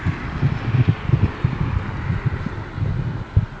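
Wind buffeting the microphone outdoors: an uneven low rumble of gusts surging and easing, with a faint steady hiss behind it.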